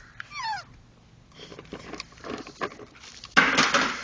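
A toddler's short high squeal, falling steeply in pitch about half a second in, followed by scattered light knocks and a loud noisy burst near the end.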